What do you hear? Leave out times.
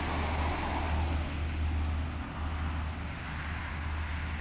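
Road traffic going by on a multi-lane street, with a steady low rumble.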